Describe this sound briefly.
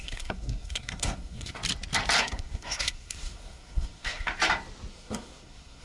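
Metal ratchet buckle of a tie-down strap holding the boat to its trailer clicking and clacking as it is worked loose, in irregular bursts of clicks.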